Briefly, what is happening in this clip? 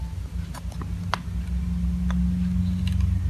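Folded paper edge scraping and pressing through talcum powder on a hard surface: faint, scattered ticks and clicks.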